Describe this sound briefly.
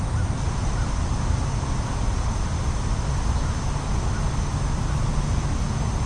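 Steady outdoor background noise: a low rumble and hiss with a faint steady high whine, and no distinct events.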